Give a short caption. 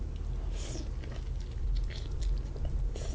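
A person chewing boiled lobster meat close to the microphone, with scattered sharp mouth clicks and smacks over a steady low hum.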